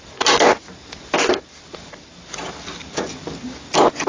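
A steel hammer striking a wood chisel to square up the end of a router-cut mortise. There are sharp knocks: two close together, one more, then two near the end, with faint scraping of the chisel paring wood between them.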